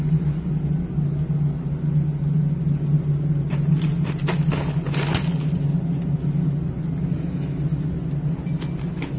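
A steady low hum throughout, with a few brief crackles about three and a half to five seconds in from a cat's paws on a snow-covered plastic tarp.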